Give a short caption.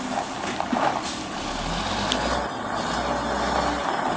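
M931A2 military semi tractor's six-cylinder Cummins diesel running steadily, with a few sharp clicks.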